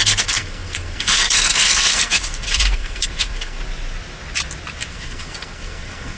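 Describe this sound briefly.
Plastic Lego bricks being handled.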